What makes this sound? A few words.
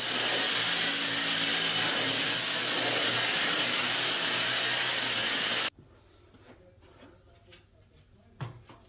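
vacuum cleaner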